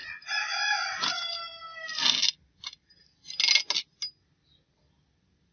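A rooster crowing once, a faint single call of about two seconds, followed a second or so later by a short rasping sound.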